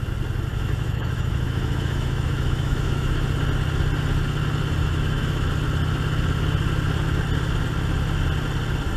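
Motorcycle engine running at a steady cruise with a low, even note. It eases off just before the end.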